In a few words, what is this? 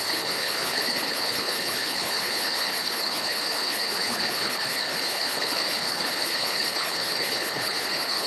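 insects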